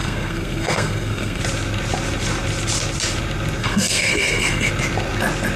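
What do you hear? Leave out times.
Abyssinian kitten pouncing on a feather toy: scattered light taps and scuffs of paws.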